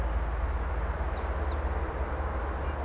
Lithuania, Atkociskes, a plane and soundscape
small plane entering autumnal soundscape
24 October, 14:15